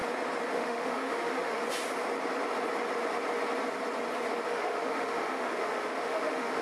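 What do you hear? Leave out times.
Karosa B941 articulated city bus running under way.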